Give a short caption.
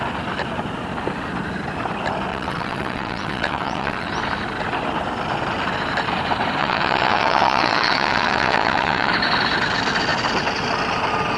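WPL D12 radio-controlled kei truck's electric motor and gears whirring and its tyres crunching over gravel and pine needles as it drives away.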